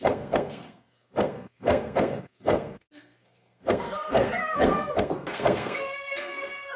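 Mock gunfire: several quick volleys of sharp pops in the first three seconds. About four seconds in, a child starts yelling, ending in a long, steady cry.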